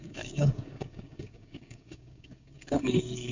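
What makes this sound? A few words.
handling noise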